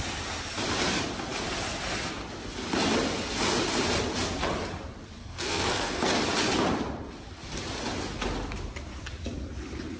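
Fabric and clear plastic wrapping rustling as objects are unwrapped by hand, coming in several uneven swells.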